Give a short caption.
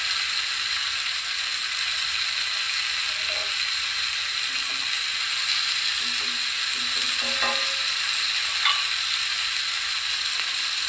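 Prawns frying in butter and masala in a non-stick pan over a low flame, a steady sizzle, with a few faint scrapes and taps of a spatula and spoon as the prawns are turned.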